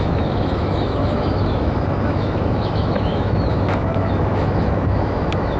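A flock of oriental greenfinches calling, many short twittering "churi-churi" notes overlapping one another, over a steady low background rumble.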